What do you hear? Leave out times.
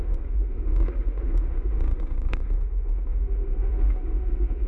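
Mountain bike riding fast down a dirt trail, heard through a handlebar-mounted camera: a steady heavy rumble of wind and tyre noise on the microphone, with frequent sharp clicks and rattles as the bike goes over bumps.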